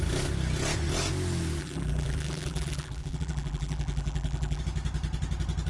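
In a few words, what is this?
engine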